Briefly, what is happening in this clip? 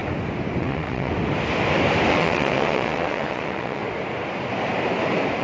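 Small waves breaking and washing up a sand beach.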